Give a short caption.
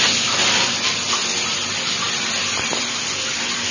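Shower water running steadily, a rain shower head and wall-mounted body jets spraying onto tiled walls.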